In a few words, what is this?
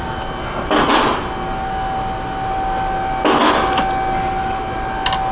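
ratchet wrench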